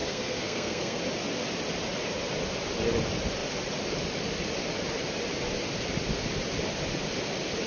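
Tall mountain waterfall crashing onto rocks: a steady, unbroken rush of falling water that cuts off suddenly near the end.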